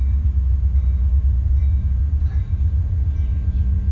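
Steady low rumble with no speech, a constant deep background noise that underlies the whole recording.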